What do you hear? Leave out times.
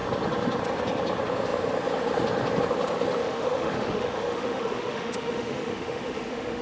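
A steady engine drone with several held tones.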